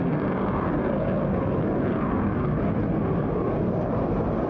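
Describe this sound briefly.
Steady, distant roar of a fighter jet's engines as it flies high overhead.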